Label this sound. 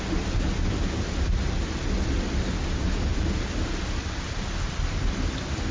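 thunderstorm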